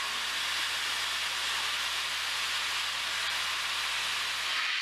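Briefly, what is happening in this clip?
Peppercorn A1 Pacific steam locomotive 60163 Tornado hissing steam steadily.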